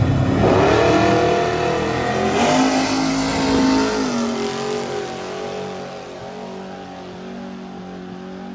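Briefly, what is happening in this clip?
Drag-racing cars' engines revving and running loud, mostly at held pitches.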